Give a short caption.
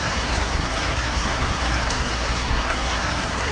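Steady heavy rain falling during a thunderstorm, an even hiss with low swells that come and go a few times.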